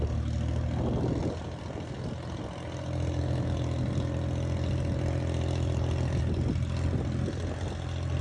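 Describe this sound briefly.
Single-engine floatplane's propeller engine running as it taxis on the water.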